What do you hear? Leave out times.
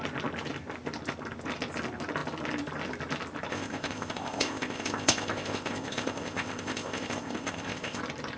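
Sukiyaki broth simmering in a pot, with meat and vegetables boiling until soft; it makes a steady, dense crackle of fine bubbling. Utensils click against the pot a few times.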